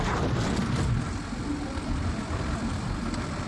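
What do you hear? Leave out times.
Jeep engine running as the vehicle drives along, mixed with steady road and wind noise.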